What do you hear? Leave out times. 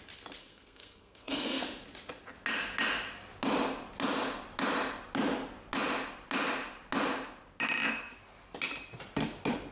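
A hand hammer strikes hot steel on an anvil, forging an offset into a tong blank.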